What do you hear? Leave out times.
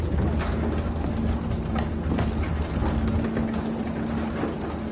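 Pole-and-line tuna boat's engine humming steadily under a constant rain-like hiss of water spraying onto the sea, with frequent small knocks and slaps as tuna land on the deck.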